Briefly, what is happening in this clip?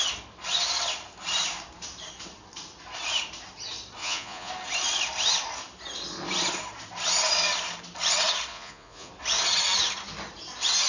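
WPL B-1 RC truck's small electric motor and gearbox whining in short on-off throttle bursts.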